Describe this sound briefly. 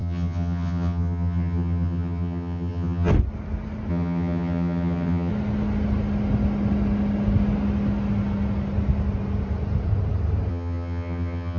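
2013 Chevrolet Suburban 2500's 6.0-litre V8 idling steadily.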